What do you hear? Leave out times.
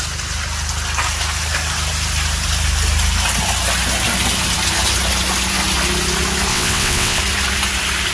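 A car passing slowly along a wet, slushy road.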